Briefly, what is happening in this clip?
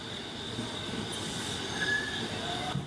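JR East E217-series electric train rolling slowly into the platform, its wheels squealing over a steady running rumble, with a high thin tone held throughout.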